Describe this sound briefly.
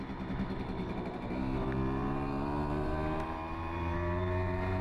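Simson two-stroke moped engine on the move.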